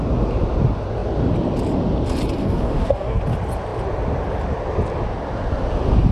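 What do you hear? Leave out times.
Wind buffeting the microphone over a steady rush of churning water released through the dam's generators.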